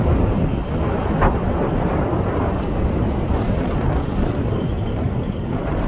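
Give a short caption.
Wind buffeting an action camera's built-in microphone, with the rumble of the vehicle and road carrying it, recorded while moving along a road.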